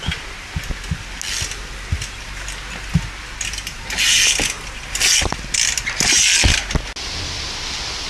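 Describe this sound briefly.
Trials bicycle hopping among rubber tyres: bursts of rapid freewheel ratchet clicking.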